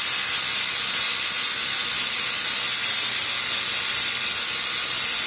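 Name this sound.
angle grinder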